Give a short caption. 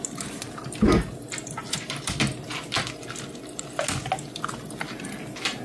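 MRE food pouches and flameless ration heater bag being handled: scattered faint crinkles and taps of plastic packaging.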